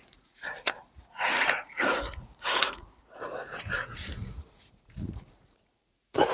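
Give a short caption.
A climber breathing hard.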